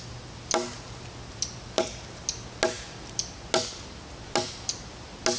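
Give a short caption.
A large knife chopping into a dead log, each blow a sharp strike into the wood.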